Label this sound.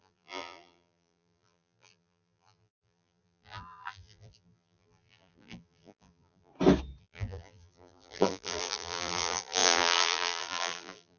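card pack wrapper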